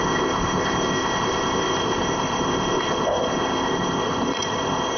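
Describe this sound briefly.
Tractor-driven paddy thresher running steadily while rice sheaves are fed into its drum, a continuous mechanical drone of the threshing drum and the Swaraj tractor's engine.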